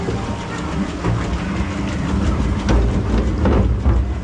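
Log flume boat riding up the lift-hill conveyor: a steady low rumble with rapid clattering from the lift belt under the hull, with a few louder knocks about three to four seconds in.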